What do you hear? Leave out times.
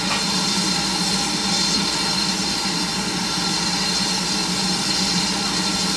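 BR Standard Class 4 steam locomotive No. 76084 standing in steam, a steady hiss of escaping steam with a constant hum under it.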